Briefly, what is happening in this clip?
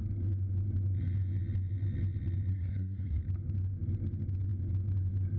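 Steady low rumble of wind and motion noise on a moving camera's microphone.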